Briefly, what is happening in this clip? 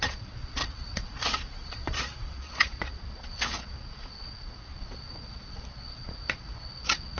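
Hand hoes chopping and scraping dry, stony soil in irregular strokes, under a steady high insect drone.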